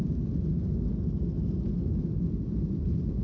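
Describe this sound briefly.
Cabin noise of a Boeing 737 taxiing: a steady, even low rumble from the engines at taxi power and the wheels rolling on the taxiway, with a few faint light ticks.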